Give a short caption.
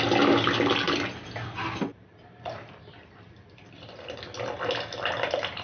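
Thin liquid, dal cooking water and tamarind extract, poured from a steel vessel into a pot of simmering sambar, splashing in two spells.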